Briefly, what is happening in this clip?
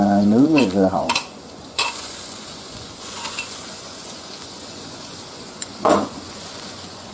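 Beef, shrimp and mushrooms sizzling in oil in a metal pan while they are stirred and turned with metal tongs, with sharp clicks of the tongs against the pan.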